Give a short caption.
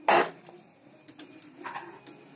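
A hand squeezing and mixing vermicelli upma in a cut-glass bowl.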